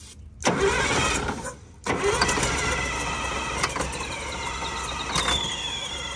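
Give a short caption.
Diesel engine of a 1962 Plymouth switcher locomotive cranked on its 24-volt starter after a shot of ether: two short bursts.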